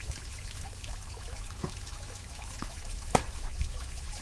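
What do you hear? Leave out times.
Tennis ball struck by a racket on groundstrokes.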